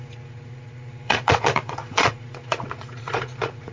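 Plastic blush compacts clicking and clacking as they are handled and opened: a quick run of sharp clicks just over a second in, then lighter clicks, over a faint steady hum.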